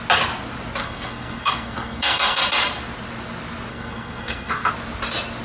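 Metal utensil clinking and scraping against a stainless steel sauté pan as the food in it is stirred and tossed. It comes as a run of sharp clinks, loudest in a quick cluster of about four a little past one and a half seconds in, then several more near the end.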